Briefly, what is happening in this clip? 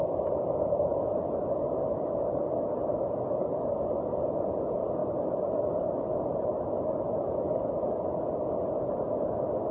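Steady, muffled hiss of heavy rain falling on foliage.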